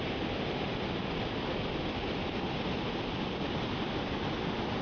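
Steady rush of flowing stream water close to the microphone, held at the water's surface.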